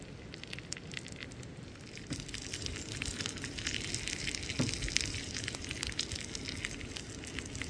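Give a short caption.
Wood fire crackling with small pops under a stone slab.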